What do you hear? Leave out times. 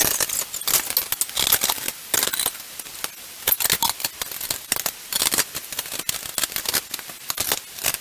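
Loose steel bolts, nuts and washers clinking against each other and against the press's steel frame parts as they are handled, with plastic packaging rustling; many quick, sharp metallic clicks.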